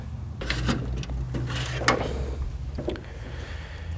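Several clicks and clunks as the car's hood latch is released and the hood is raised, over a steady low hum in the shop.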